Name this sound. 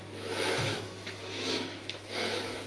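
breathing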